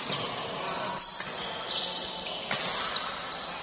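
Badminton doubles rally: a few sharp racket strikes on the shuttlecock, with short high squeaks of shoes on the court floor, echoing in a large hall.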